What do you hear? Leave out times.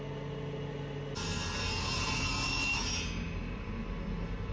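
Table saw ripping a strip of wood.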